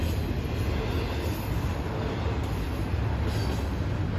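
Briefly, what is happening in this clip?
Double-stack intermodal container freight train rolling through a road crossing: a steady, low rumble of steel wheels on the rails as the loaded well cars pass.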